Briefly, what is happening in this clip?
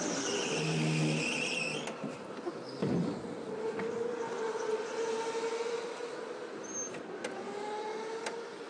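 Electric go-kart motor whining steadily, its pitch drifting slowly as the kart changes speed.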